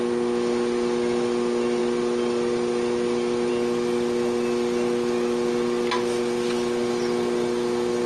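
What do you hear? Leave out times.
Electric potter's wheel motor running with a steady hum of several pitches, a few short clicks along the way.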